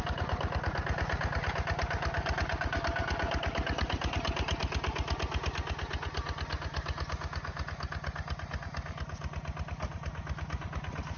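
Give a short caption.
Walk-behind two-wheel tractor engine running steadily with a rapid, even firing beat. It eases off a little past the two-thirds mark.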